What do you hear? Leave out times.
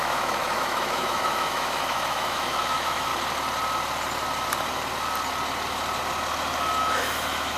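Fire engine's diesel engine running with a steady low rumble.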